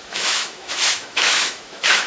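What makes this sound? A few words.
hand on paper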